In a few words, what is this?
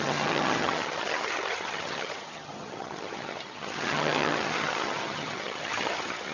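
ocean waves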